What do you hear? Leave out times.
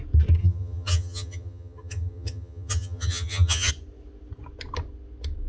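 Scattered clicks and taps from hands handling a Rotabroach Element 50 magnetic drill and pressing its control-panel push button.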